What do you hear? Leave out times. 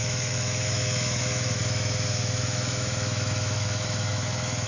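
Small engines running steadily: the spray bowser's petrol pump engine and the towing quad bike.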